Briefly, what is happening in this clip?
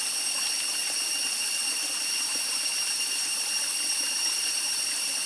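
Dense rainforest insect chorus: a steady, loud, high-pitched buzzing and trilling at several pitches at once.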